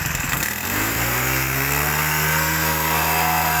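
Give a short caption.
Honda GX31 four-stroke brush-cutter engine running.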